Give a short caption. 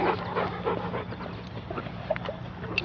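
Dogs panting hard while running and playing on grass.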